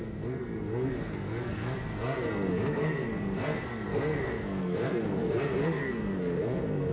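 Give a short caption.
Ski-Doo Summit Gen 5 snowmobile with the turbocharged 850 two-stroke engine, running hard through snow. The engine pitch rises and falls again and again with the throttle, climbing highest a few times.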